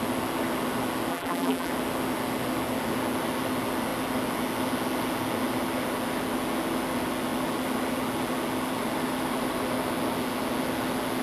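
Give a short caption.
TIG welding arc running steadily as silicon bronze filler rod is fed into a crack in cast iron, the part being heated so the bronze flows in: a steady electrical buzz with hiss.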